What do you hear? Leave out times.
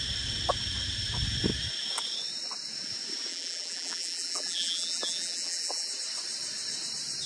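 A steady, high-pitched chorus of insects chirring in the trees.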